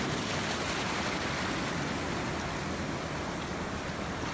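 Ocean surf washing and breaking in the shallows. It swells louder about half a second in, then settles into a steady rush.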